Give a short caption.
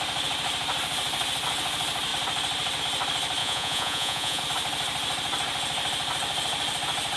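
Band sawmill running steadily: an even mechanical drone with a constant high whine, its loudness unchanging throughout.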